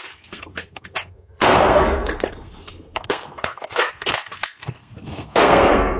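Two gunshots about four seconds apart, each ringing out with a long echo off the walls of an indoor shooting range, with sharp metallic clicks of rifle handling in between.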